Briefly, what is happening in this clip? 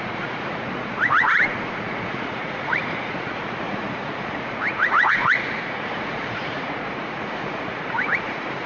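Frogs calling at night.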